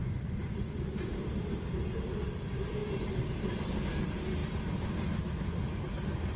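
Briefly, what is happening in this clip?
Freight cars of a mixed manifest train (gondolas, a centerbeam flatcar, covered hoppers) rolling steadily past: a continuous rumble of steel wheels on rail, with a clickety-clack as the wheels pass over the rail joints.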